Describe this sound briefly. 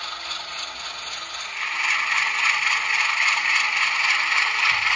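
HO scale model train running on the track.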